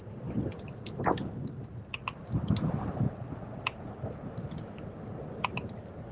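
Bicycle on the move: scattered light, irregular clicks and rattles over a low rumble of wind and road noise.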